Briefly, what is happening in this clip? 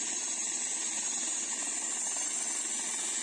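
Airbus H145 helicopter running on the ground before take-off, its twin Safran Arriel turboshaft engines giving a steady high whine over the rotor noise.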